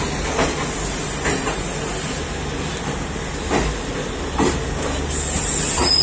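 Indian Railways Garib Rath express train running along the track: a steady rumble of the moving coach with a few clunks as the wheels pass over rail joints.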